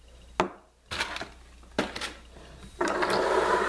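Clear plastic blister packaging and plastic toy figures being handled. A few sharp clicks and knocks come first, and about three seconds in the plastic starts a loud crinkling rustle.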